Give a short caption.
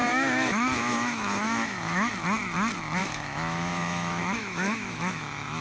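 Gas string trimmer engine running while cutting tall grass, its pitch rising and falling again and again as the throttle is worked.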